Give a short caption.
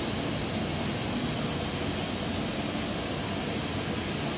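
HOMAG Optimat BOF 311 CNC router-machining centre running a job on a wooden panel: a steady, loud mechanical noise of spindle, gantry drives and dust extraction.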